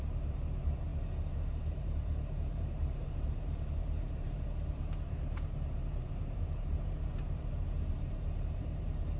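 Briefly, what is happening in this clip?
Steady low rumble of the Lamborghini Urus's 4.0-litre twin-turbo V8 idling, heard inside the cabin. Faint light clicks come now and then, some in quick pairs, as the touchscreen is tapped.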